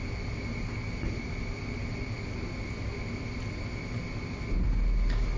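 Steady background hiss with a faint constant high-pitched whine, a single faint click a little under one and a half seconds in, and a low rumble near the end.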